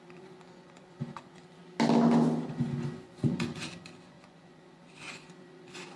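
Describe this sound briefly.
Vintage metal blower's impeller spun by hand: light clicks of handling.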